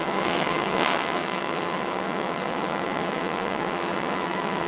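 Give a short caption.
Dennis Lance bus under way: its Cummins 6CT six-cylinder diesel running steadily with road and body noise, and a steady whine from the ZF 4HP500 automatic gearbox.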